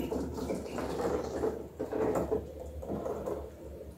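Ducklings pecking at lettuce leaves and scrabbling about on the bottom of a plastic tub: soft scratchy clicks in small clusters about once a second.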